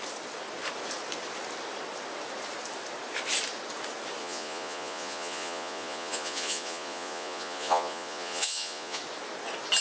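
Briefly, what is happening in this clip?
Stainless steel plates of a folding wood-burning camp stove clinking and scraping against each other as they are handled and fitted together, in scattered sharp clicks with a few longer rasps. Steady rain hiss underneath.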